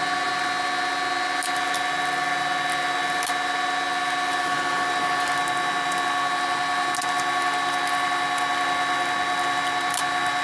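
A few light taps and clicks of small objects being handled and set down on a hardboard work surface, the sharpest about three and a half seconds in, over a steady faint hum with several high tones.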